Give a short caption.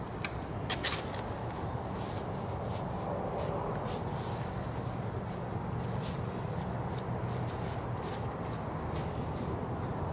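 Soft scraping and scattered light clicks of a hand digging tool cutting a trap bed into wet soil, over a steady low background noise.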